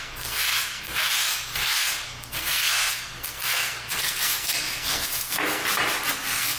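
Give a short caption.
Toothbrush bristles scrubbing a soapy kitchen sink edge around the faucet base in back-and-forth strokes.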